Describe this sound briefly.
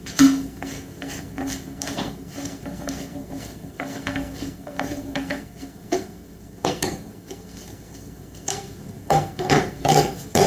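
White plastic P-trap parts being handled: irregular hollow plastic clicks, clacks and rubbing as the flexible corrugated tube and J-bend are turned and pulled apart.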